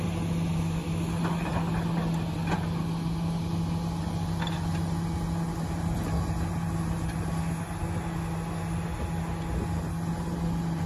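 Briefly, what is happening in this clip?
Diesel engines of heavy earthmoving machinery (excavators and dump trucks) running, a steady low drone.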